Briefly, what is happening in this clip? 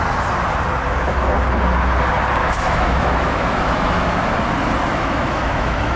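Road traffic with a double-decker tour bus driving past close by: steady engine and tyre noise over a low rumble.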